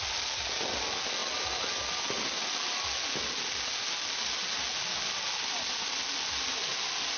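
Fireworks crackling and hissing in a continuous dense rattle, with low thumps about two to three times a second underneath.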